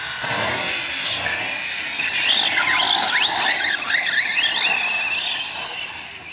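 Two large-scale RC off-road buggies running on a dirt track, their motors whining, the pitch swooping up and down as they speed up and slow. The whine is loudest in the middle and fades near the end.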